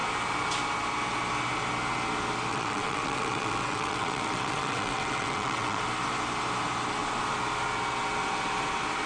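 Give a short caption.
Kearney & Trecker milling machine running a carbide-insert face mill across a cast iron casting: a steady machining noise with held whining tones.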